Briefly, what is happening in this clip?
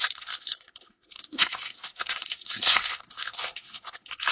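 Foil trading-card pack wrapper being torn open and crinkled by hand, in irregular crackling bursts with short pauses.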